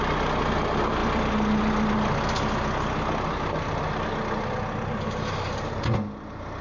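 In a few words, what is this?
tractor engine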